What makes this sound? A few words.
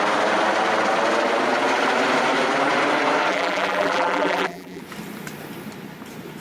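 helicopter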